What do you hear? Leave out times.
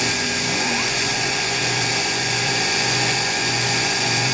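CNC mini mill cutting an aluminium block with an end mill on a slowed first pass.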